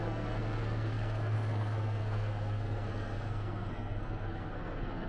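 Helicopter flying low overhead: a loud, steady rotor beat in quick regular pulses over a low hum.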